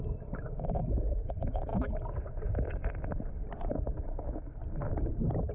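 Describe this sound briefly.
Mountain stream rushing and gurgling over rocks, a steady splashing flow.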